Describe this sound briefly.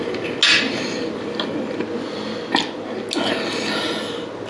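A woman eating a salt and pepper chicken wing.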